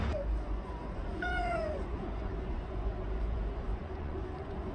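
A cat meows once, about one and a half seconds in: a single call that falls in pitch.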